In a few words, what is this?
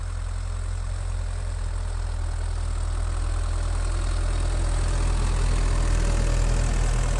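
tractor engine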